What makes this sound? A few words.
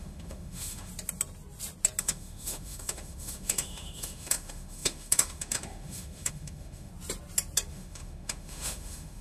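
wrench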